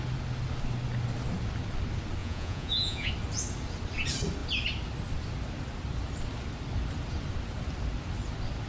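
A few short bird chirps about three to five seconds in, over a steady outdoor hiss; a low hum stops about one and a half seconds in.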